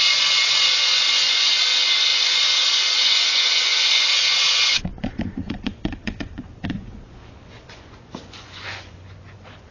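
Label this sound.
angle grinder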